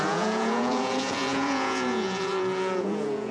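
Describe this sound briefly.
Drift cars' engines revving up and down again and again as they slide through corners, with tyre squeal and a haze of tyre noise.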